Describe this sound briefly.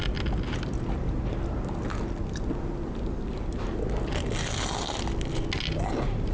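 Close-miked chewing of a crumb-coated fried shrimp donut: a run of irregular crunches and crackles from the crispy coating, with wet mouth sounds.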